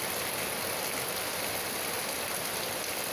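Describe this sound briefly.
Steady rain falling on grass and trees, an even hiss without let-up, with an occasional faint tick of a drop striking something close.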